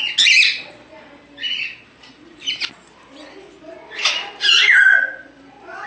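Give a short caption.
Caged birds squawking: a few loud, harsh squawks.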